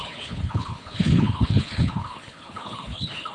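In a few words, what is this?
chirp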